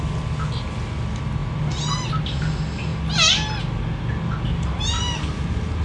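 Young kittens mewing: three short high-pitched mews about a second and a half apart, the middle one the loudest.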